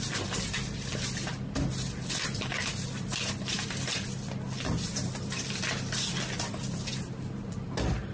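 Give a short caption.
Sheets of paper being slid and shuffled across a glass tabletop: scattered taps and scrapes.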